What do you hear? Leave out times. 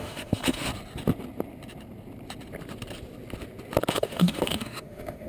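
Camera handling noise: scattered clicks and rubbing as the camera is moved about.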